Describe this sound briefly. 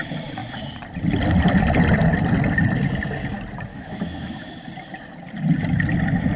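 Scuba diver breathing through a regulator underwater.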